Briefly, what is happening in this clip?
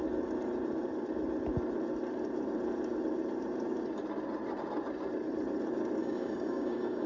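Drill press running steadily as its bit drills out a rivet in the sprocket tip of a steel chainsaw guide bar.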